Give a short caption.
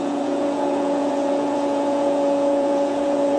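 Automatic soymilk machine running, its squeezer working the soy mash, with a steady hum of constant pitch.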